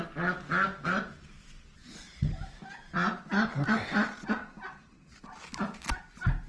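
A domestic duck calling loudly and repeatedly from the water, in bouts of quacks. A few sharp clicks from handling are mixed in.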